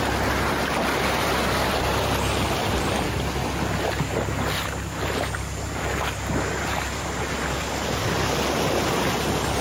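Small waves washing up the sand and around rocks at the water's edge: a steady rush of surf that swells and eases, with a few short crackles in the middle.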